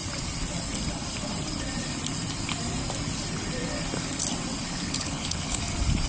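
Night insects chirring in a faint, steady high hiss, with a few light clicks of tongs against a metal camping pan.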